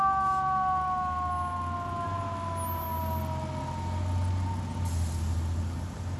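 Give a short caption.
Fire truck's Federal e-Q2B siren winding down.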